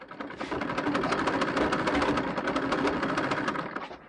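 Black-and-gold sewing machine stitching cloth: a rapid, steady mechanical clatter of the needle and mechanism that builds up in the first half second and eases off near the end.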